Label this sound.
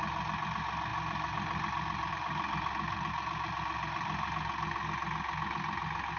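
tractor engine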